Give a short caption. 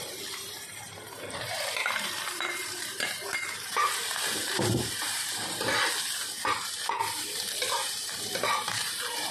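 Spice paste and rice sizzling in a frying pan while a metal spoon stirs them, with frequent sharp clicks and scrapes of the spoon against the pan.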